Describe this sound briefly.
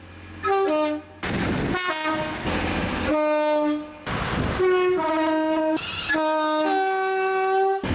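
A run of two-tone train horn blasts from several British diesel trains, among them First TransPennine Express Class 185 units: short steady toots alternating between a higher and a lower note, repeated many times, with sudden cuts between trains and the noise of trains running in the gaps.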